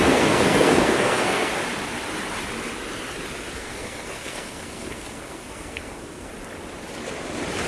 Alghero Sassari, Italy - A Walk Along a Stormy Beach
I recorded this while walking in the water on a beach in Alghero. As you can hear in the first part of the recording, the water was a little cold
May 2005